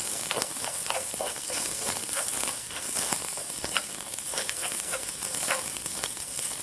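Julienned burdock root stir-frying over medium heat in a pan of cooking oil and perilla oil, sizzling steadily, with frequent light clicks of long chopsticks tossing it against the pan.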